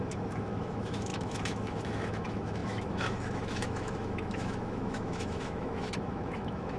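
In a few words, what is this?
foil wrapper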